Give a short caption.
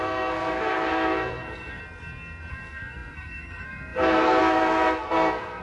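Amtrak Pacific Surfliner train sounding its several-note horn in long blasts as it approaches.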